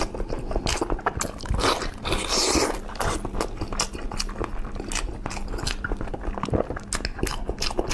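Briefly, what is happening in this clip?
Chewing and biting of boiled pork skin rolls: wet, sticky mouth sounds with many small clicks and a few louder bites.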